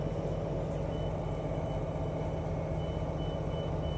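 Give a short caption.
Cummins ISL diesel of a New Flyer D40LF transit bus heard from inside the cabin, running steadily at idle.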